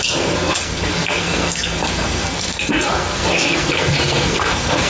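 Close-miked wet chewing and mouth sounds of a person eating a battered chile relleno by hand: a steady stream of small, wet smacking clicks.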